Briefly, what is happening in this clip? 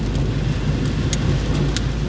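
Car interior while driving in heavy rain: steady engine and road hum under an even hiss of rain on the windshield.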